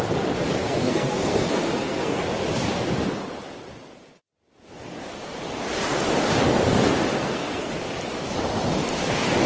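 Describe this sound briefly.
Sea surf with wind.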